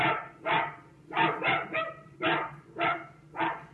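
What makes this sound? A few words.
dog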